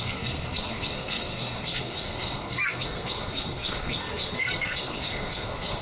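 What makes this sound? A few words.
insect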